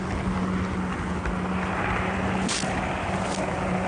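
Steady hum and hiss from an onboard wireless microcamera on a running N-scale model train. A sharp click comes a little under three seconds in, and a fainter one follows about a second later.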